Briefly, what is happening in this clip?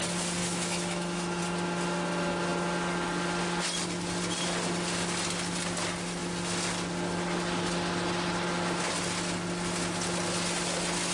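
Komatsu excavator engine running steadily with a low hum, while its Beiyi hydraulic grapple grabs and drops scrap metal, giving a constant clatter of clanks and crashes of metal on metal.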